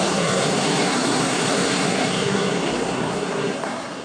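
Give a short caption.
WEN 56200i 2000-watt inverter generator's small four-stroke engine running steadily and hard under a heavy load.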